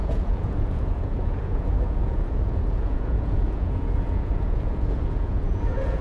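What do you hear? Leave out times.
Loud, steady low rumbling noise.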